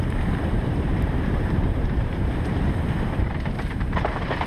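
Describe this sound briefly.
Wind buffeting the microphone while riding a mountain bike fast downhill, over a steady low rumble of tyres on a gravel trail, with scattered knocks and rattles as the bike goes over rough ground.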